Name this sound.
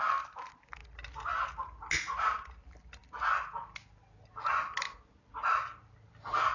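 poultry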